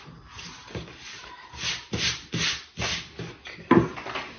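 A thin sheet of fresh egg-pasta dough is handled on a wooden board, lifted, flipped and laid back down, then the wooden rolling pin is taken up. It makes a series of soft swishes and rubs, several close together around the middle, with one sharper knock about four seconds in.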